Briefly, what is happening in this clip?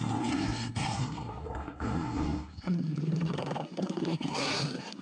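Lion roaring: one long roar.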